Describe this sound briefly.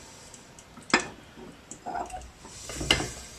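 A keyway broach being forced through a gear's bore by a hand-pumped bench hydraulic press.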